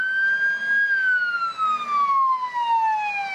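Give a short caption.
Road traffic noise, with one vehicle passing part-way through.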